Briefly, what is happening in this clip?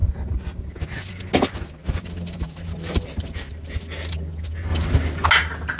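Hands working at the base of a porcelain toilet bowl: a few sharp clicks and knocks.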